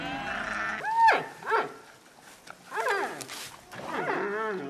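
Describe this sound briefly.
A run of different animal sounds.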